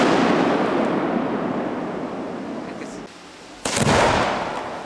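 A homemade aerial firework shell bursts with a sharp bang that echoes and dies away over about three seconds. About four seconds in, another shell is fired from its mortar on the ground with a second loud bang that echoes in turn.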